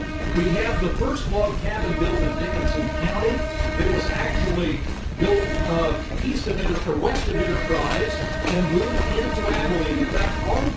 Grant Township, Dickinson County, near 2200 Avenue, Abilene, KS, USA - Abilene & Smoky Valley Railroad (Return Trip)
Heading west, returning to the depot in Abilene, after a trip to Enterprise. Riding on an excursion train: inside a 1902 wooden KATY (Missouri-Kansas-Texas Railroad) passenger car, pulled by a 1945 ALCO S-1 diesel engine (former Hutchinson & Northern RR). Host Steve Smethers provides local history. Right mic placed near open window. Stereo mics (Audiotalaia-Primo ECM 172), recorded via Olympus LS-10.